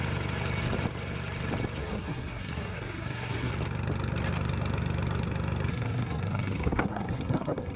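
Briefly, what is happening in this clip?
Free-fall lifeboat's diesel engine idling steadily during its weekly test run, a constant low hum.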